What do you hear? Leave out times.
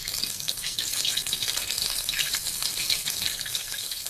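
Vegetable oil heating in a wok, sizzling steadily with fine crackles as it reaches frying heat.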